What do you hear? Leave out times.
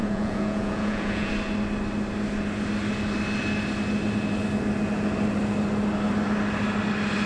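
Large diesel engine of harvest machinery running steadily at constant speed, a loud even hum throughout.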